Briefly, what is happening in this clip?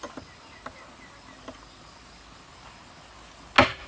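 A steel chisel is driven into a thick green bamboo pole by blows from a flat wooden club, cutting a rectangular mortise.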